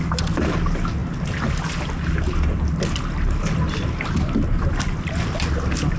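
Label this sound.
lure splash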